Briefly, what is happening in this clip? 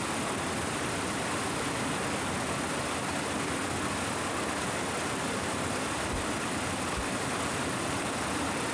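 Steady rushing noise.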